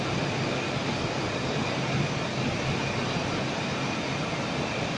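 Blown-film plastic extrusion line and its film winder running, a steady, even machine hum with no breaks.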